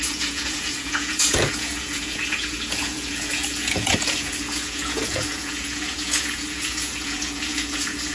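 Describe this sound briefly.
Light clicks and knocks of a pepper shaker and of handling a fish in a ceramic bowl.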